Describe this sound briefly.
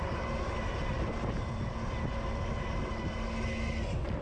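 Super73 ZX electric bike under way in traffic.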